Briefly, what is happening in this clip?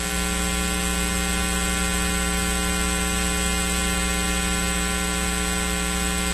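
Steady electrical mains hum, buzzy with many overtones, with a faint high-pitched whine above it.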